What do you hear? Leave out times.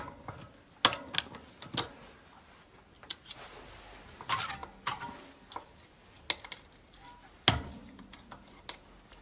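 Scattered small metal clicks and scrapes as a screwdriver pries at the spring clip holding the sprocket on a Sturmey Archer 3-speed hub.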